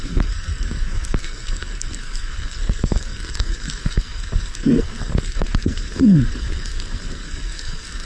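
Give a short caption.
Underwater ambience picked up by a camera during a dive: irregular sharp clicks and crackles throughout.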